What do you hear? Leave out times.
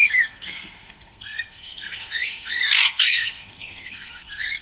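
A flock of rainbow lorikeets chattering and screeching in sharp, high bursts, with a few very loud shrieks among them.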